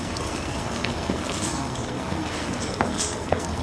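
Steady background room noise of a restaurant dining room, with a few faint light clicks about three seconds in.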